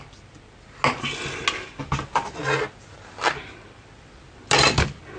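Handling noises from cardstock and a plastic scoring board: a few sharp clicks and a short papery rustle, then a loud clatter about four and a half seconds in as the scoring board is moved and set down.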